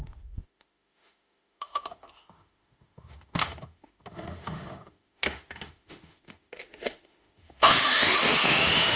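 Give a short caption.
Small clicks and knocks from hands working at an Einhell mitre saw's blade and arbor nut.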